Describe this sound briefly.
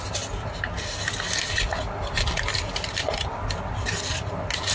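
Origami paper crinkling and rustling under the fingers as the flaps of a paper ninja star are folded, pressed and tucked in, with irregular small crackles and clicks throughout.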